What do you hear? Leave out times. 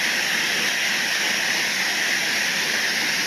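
Water pouring over a low weir: a loud, steady rushing without let-up.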